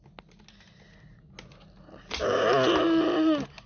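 A person voicing a dinosaur roar: one drawn-out growl with a falling pitch, lasting a little over a second, coming after a couple of quiet seconds.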